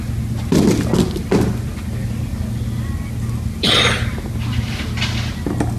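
German shepherd searching among cardboard boxes and plastic containers: three quick knocks of containers being bumped a little after half a second in, then a short noisy burst about three and a half seconds in as she noses a plastic drawer unit, all over a steady low hum.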